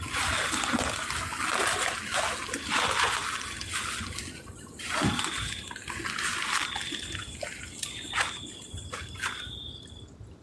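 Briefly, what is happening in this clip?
Footsteps crunching and rustling through dry leaves and bamboo litter in irregular crackles. Behind them a high, even-pitched call repeats in short bursts.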